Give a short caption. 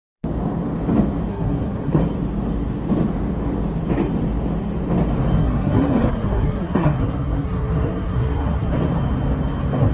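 Train running on the rails, a steady running noise with occasional clacks from the wheels over the track.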